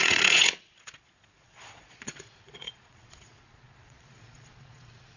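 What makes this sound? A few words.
power drill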